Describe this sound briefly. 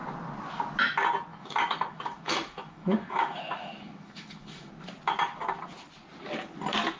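Irregular metal clinks and taps as steel retaining wedges are worked onto the exhaust manifold studs.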